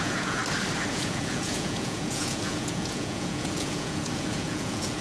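Steady machinery hum of a duck-farm shed, with scattered small clicks and knocks.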